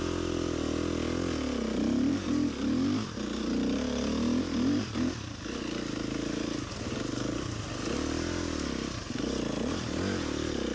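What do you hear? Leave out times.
KTM EXC-F 250's single-cylinder four-stroke engine running, revved up and down over and over at low speed.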